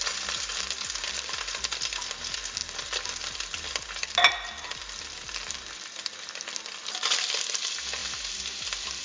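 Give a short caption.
Hot cooking oil sizzling steadily in an enamelled pot as browned chicken pieces are lifted out and julienned ginger goes in. A wooden spoon knocks sharply against the pot a few times.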